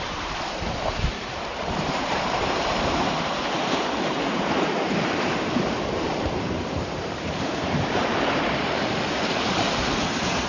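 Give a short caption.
Sea swell surging and breaking against shore rocks, rising and easing in waves of white water, with wind buffeting the microphone.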